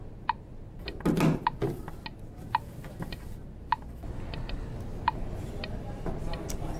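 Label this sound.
clock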